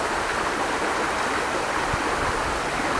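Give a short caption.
Steady rain, an even hiss.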